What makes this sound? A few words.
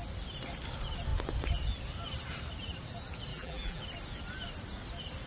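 ambient noise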